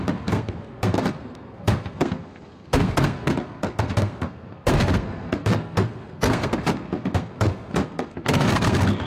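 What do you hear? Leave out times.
Starmine fireworks barrage: firework shells bursting in rapid, dense succession.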